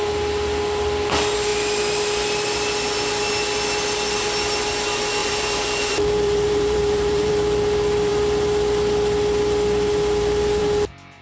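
A Harbor Freight 2 HP dust collector fitted with a 12-inch Rikon rear-facing-vane impeller runs at full suction: a steady rush of air with a strong hum. About a second in there is a knock, and a thin, slightly rising whine joins as a board closes off the table saw opening. The whine drops out abruptly later, and the noise cuts off suddenly near the end.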